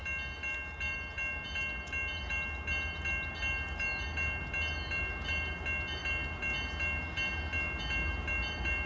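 Canadian National diesel freight locomotives approaching with a steady low rumble, over a steady high ringing tone. About eight and a half seconds in, a locomotive horn starts a loud, sustained blast.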